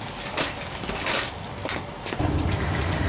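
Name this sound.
car engine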